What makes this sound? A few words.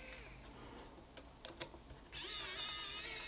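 electric screwdriver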